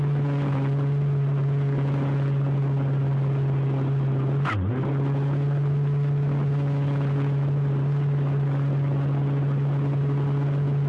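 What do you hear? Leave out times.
Brushless electric motor and propeller of a radio-controlled model Cessna 182 in flight, heard very loud from a phone taped to the airframe, running at a steady high pitch.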